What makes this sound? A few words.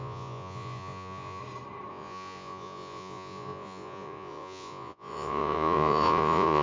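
forge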